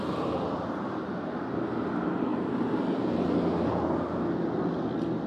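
Steady outdoor background noise, an even low hum that swells slightly a little past halfway.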